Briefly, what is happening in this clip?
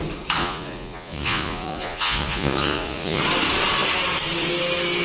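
Three-pound combat robots clanking and scraping against each other in the arena, with irregular metallic knocks.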